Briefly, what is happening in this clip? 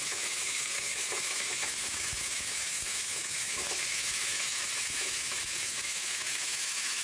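Half-roasted chicken pieces sizzling steadily as they fry in a little hot oil with garlic in an aluminium pot.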